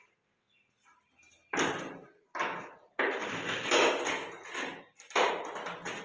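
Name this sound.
plastic bottle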